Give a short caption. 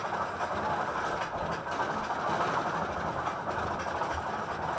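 Roller coaster train of the Gemini racing coaster running along its track at speed: a steady, loud rolling rattle of the wheels on the rails.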